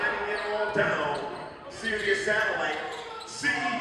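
Basketball game sounds on an indoor hardwood court: a ball bouncing, mixed with players' and spectators' shouts.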